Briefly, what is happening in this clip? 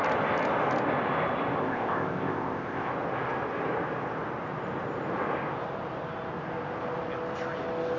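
Boeing 737-900 jet airliner taking off and climbing out, its twin CFM56 turbofan engines at takeoff power giving a loud, steady roar.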